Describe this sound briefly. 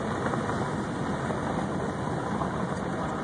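Steady engine and tyre noise heard from inside a car driving along a gravel road.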